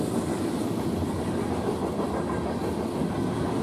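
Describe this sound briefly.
Freight cars of a CSX manifest train rolling by, a steady loud rumble of steel wheels on the rails.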